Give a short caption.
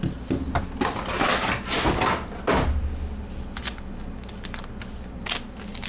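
Foil trading-card pack wrapper crinkling and tearing by hand as the pack is ripped open, in several short bursts of crackling with quieter pauses between.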